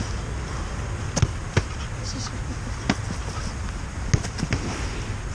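Sharp thuds of a football being struck and caught: two loud strikes about three seconds apart, each followed by a lighter knock of the ball into goalkeeper gloves or onto the turf, with another knock between them. A steady low rumble, like wind on the microphone, runs underneath.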